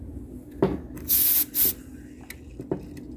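Canned compressed-air duster blowing two short hissing blasts through its straw onto a circuit board, the first about a second in and a shorter one just after; the can is almost empty. A sharp click comes just before the first blast.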